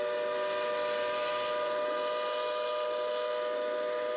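Narrow-gauge steam locomotive's chime whistle blown in one long blast: a chord of several notes that rises slightly in pitch as it comes on, holds steady for about five seconds, then cuts off with a slight drop in pitch.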